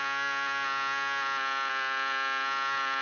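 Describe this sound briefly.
D-C Tornado Twin, a 5cc twin-cylinder boxer glow engine, being hand-flicked and firing in short irregular bursts.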